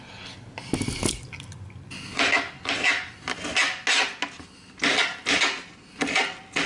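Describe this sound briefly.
Kitchen knife chopping jalapeño slices on a cutting board.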